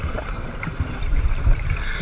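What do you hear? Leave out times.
Scuba diver breathing through a regulator underwater.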